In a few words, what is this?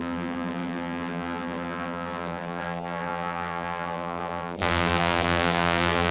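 helicopter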